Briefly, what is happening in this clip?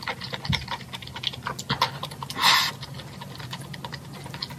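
Close-miked slurping of glass noodles and spicy broth, with sips from a small bowl and quieter chewing between.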